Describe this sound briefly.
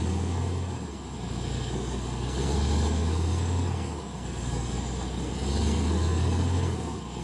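Truck-mounted borewell drilling rig running loud.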